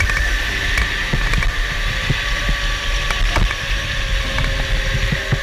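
Electric indoor go-kart driving through corners: a steady high motor whine over a heavy low rumble, with frequent short knocks and rattles from the kart's chassis.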